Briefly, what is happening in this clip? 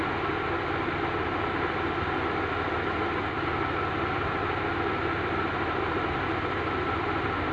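A steady mechanical drone that holds the same level throughout, with a constant thin hum tone running through it.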